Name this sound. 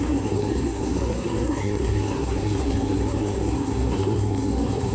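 diesel locomotive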